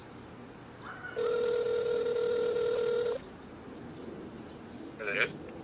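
A single ringback tone from the Samsung Gear 2 smartwatch's small speaker: one steady two-second ring starting about a second in. It means an outgoing call is ringing at the other end and has not yet been answered.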